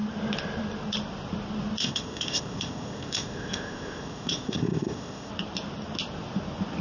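A small screwdriver and fingers working the tiny screws on the hop-up chamber of a Tokyo Marui AKM gas blowback rifle: faint, irregular light clicks and ticks, about a dozen, with a soft handling rustle about four and a half seconds in.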